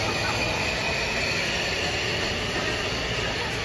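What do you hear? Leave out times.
Washington Metro Blue Line train pulling out of an underground station: a steady rumble of wheels on rail with a faint rising motor whine, easing off slightly as it moves away.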